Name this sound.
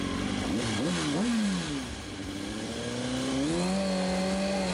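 motorcycle engine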